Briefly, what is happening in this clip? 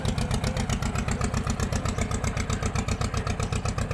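A motor boat's engine running steadily at cruising speed.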